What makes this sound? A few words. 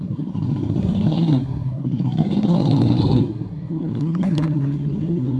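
vehicle engine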